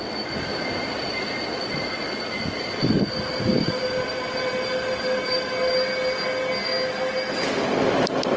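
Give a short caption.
Flixtrain passenger train drawing in to an underground station platform.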